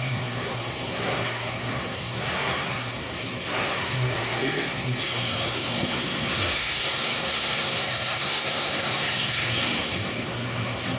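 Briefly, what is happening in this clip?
Makino A88 CNC horizontal machining center running its cycle, its spindle moving and changing tools, with a steady machine hum.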